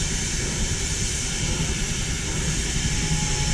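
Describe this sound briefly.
Steam locomotives hissing steam.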